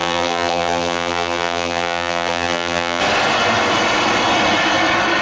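A pack of MotoGP racing motorcycles at high revs going past one after another, their four-cylinder engines overlapping in one continuous, loud blare of many pitches.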